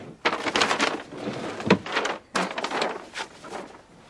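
A dresser drawer sliding open and clothes being rummaged and rustled out of it, with a few sharp knocks.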